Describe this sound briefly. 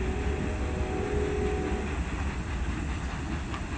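Freight train rolling along the rails: a steady low rumble of wheels on track, with faint tones coming and going.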